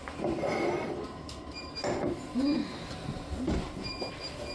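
Kitchenware being handled and set down on a countertop: a sharp knock about one and a half seconds in and a second one nearly two seconds later, as porcelain dishes and a wooden knife block are moved.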